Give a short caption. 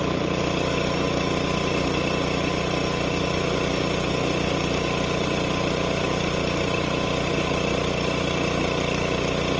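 Small gasoline engine of a portable bandsaw sawmill running steadily under load as the mill is pushed along a log.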